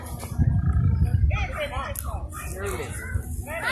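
People's voices calling out, not close to the microphone, untranscribed. A low rumble sits under them for about a second, starting about half a second in.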